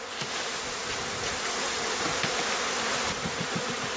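A mass of honeybees buzzing loudly as a package of bees is shaken out of its cage into a Langstroth hive. The buzz is steady and swells a little, with a few soft knocks about halfway through.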